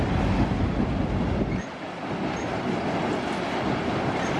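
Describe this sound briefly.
A long freight train rolling past: a steady, loud rumble of steel wheels on rail with a clickety-clack over the rail joints.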